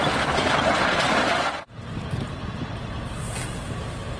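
Bobcat 773 skid-steer loader running loudly as it works a pile of rubble and debris. About one and a half seconds in, the sound cuts suddenly to a quieter, steady outdoor background with a low machine rumble.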